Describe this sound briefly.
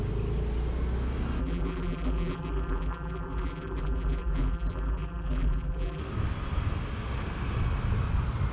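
Motor-scooter ride through city traffic: a steady low rumble of wind buffeting the microphone over engine and road noise.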